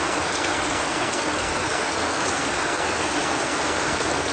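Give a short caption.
Heavy rain falling steadily on the ground and surroundings, an even hiss of drops.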